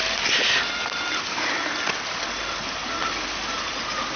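Garden ambience: a steady light hiss with a short rustle near the start, two sharp clicks in the first two seconds, and faint bird chirps in the background.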